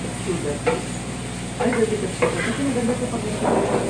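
Shrimp and broccoli sizzling in a frying pan as a spatula stirs them, with a steady hiss and a few sharp scrapes and knocks of the spatula against the pan.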